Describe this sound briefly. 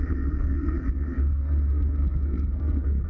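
Steady rush of wind buffeting a bike-mounted camera's microphone on a fast downhill descent, with a heavy low rumble.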